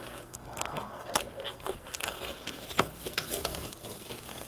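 Painter's tape being peeled slowly off the edge of a freshly plastered board: an irregular run of crackles and crinkles as the tape pulls free.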